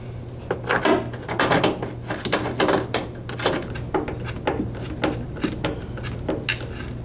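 Long metal cabinet mounting bolt being pushed through a hole in a wooden cabinet floor and then driven with a screwdriver: faint, irregular clicks and scrapes of metal on wood, coming about twice a second towards the end.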